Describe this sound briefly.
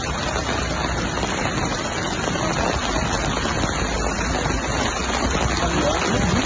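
Steady rain with wind, a continuous hiss.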